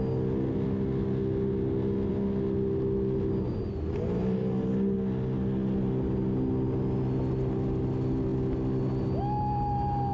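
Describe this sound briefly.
2021 Spark Evo personal watercraft running at a steady high throttle, its engine note holding level over rushing water spray.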